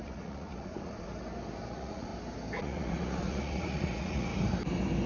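Turboprop airliner's engine running on the apron, a steady low hum that grows gradually louder over the few seconds.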